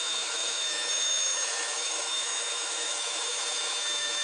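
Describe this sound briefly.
CNC router spindle running steadily as its bit mills the contoured face of a wooden 1911 pistol grip blank: a constant high whine over the hiss of the cut.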